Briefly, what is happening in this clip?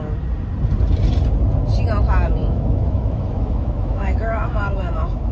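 Steady low rumble of road noise inside a moving car's cabin.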